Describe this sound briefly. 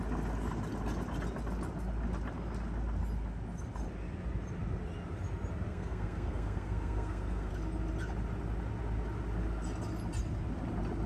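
Heavy diesel earthmoving machinery running steadily with a deep rumble, and occasional short metallic clanks and knocks.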